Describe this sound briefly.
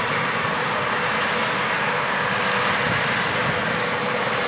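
John Deere 8R-series tractor and the six-row peanut combine it pulls, running steadily as they harvest, an even mechanical hum.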